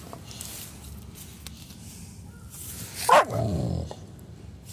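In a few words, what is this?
dog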